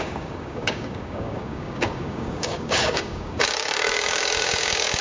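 A compact cordless impact wrench runs for nearly two seconds, starting a little past halfway, tightening a bolt on a tow bar base plate. Before it starts there are a few light clicks and knocks as the tool is fitted onto the bolt.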